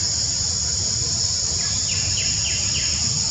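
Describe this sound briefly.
Forest insects keep up a steady, high-pitched drone.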